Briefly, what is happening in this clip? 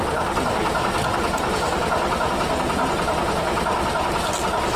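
Diesel engine of a small NS 300-series 'Sik' shunting locomotive idling steadily.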